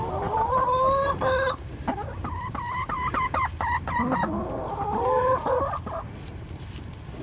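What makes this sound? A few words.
chicken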